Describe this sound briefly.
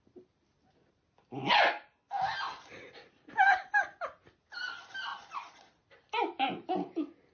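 A dog barking at a talking plush hamster toy.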